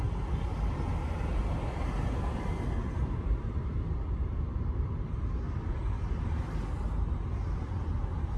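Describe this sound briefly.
A car's low engine and road rumble: a quiet hum while it waits at a red light.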